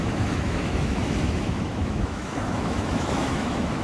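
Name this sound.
ocean waves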